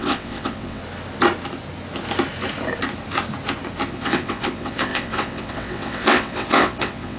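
Small irregular clicks and taps of a screwdriver and fingers working on the plastic and metal parts inside an open laptop, with two louder sharp clicks about two-thirds of the way in.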